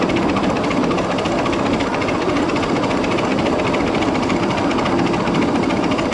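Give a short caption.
Steady rumble of a 7.5-inch gauge miniature train running along its track, heard from aboard the moving train.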